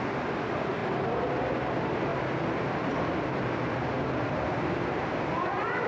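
Steady background noise of a crowded room, with faint voices murmuring in it and a short rising sound near the end.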